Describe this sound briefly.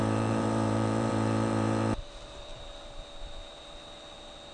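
Twin-cylinder 12-volt tire-inflation air compressor running steadily with a deep, even hum while airing up the tires.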